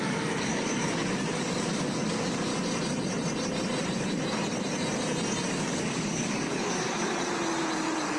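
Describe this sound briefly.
Riding noise from a mountain bike on the trail: steady wind rush and tyre roar.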